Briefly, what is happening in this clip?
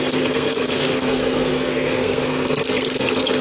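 Tamarind water poured into a hot pan of oil-fried masala: the sizzle eases into a steady softer hiss.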